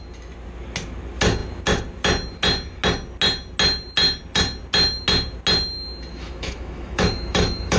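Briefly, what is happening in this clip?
Hand hammer striking hot steel on an anvil, drawing out forged fork tines.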